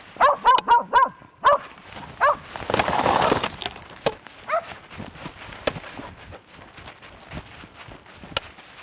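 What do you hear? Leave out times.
Dog barking at very close range from a camera on its own harness, with bursts of brush rustling against the camera.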